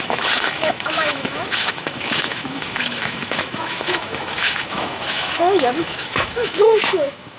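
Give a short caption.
Footsteps through grass and plants rustling against a handheld camera, with a few sharp knocks.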